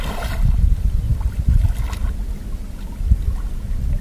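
Pond water splashing and sloshing around a wading man's legs and hands as he moves through the shallows and reaches into the water, with a brief splash at the start. Under it runs a steady low rumble of wind on the microphone.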